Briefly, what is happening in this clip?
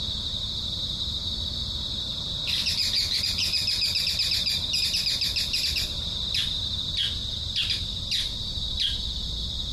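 A steady, high-pitched insect drone with a bird calling over it.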